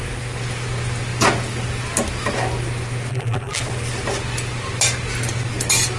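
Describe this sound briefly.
Metal cooking utensil stirring in a kadai of chicken curry.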